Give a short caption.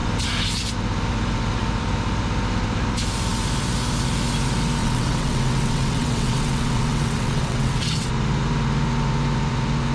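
Air compressor running steadily while a tractor's rear tire is inflated through an air hose.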